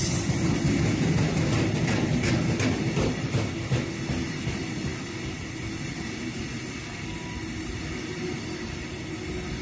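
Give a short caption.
Freight train of Ermewa covered hopper wagons rolling past: a steady rumble of wheels on rail.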